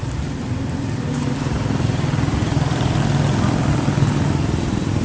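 Steady low rumble of riding noise from a moving e-bike, growing slightly louder about two seconds in.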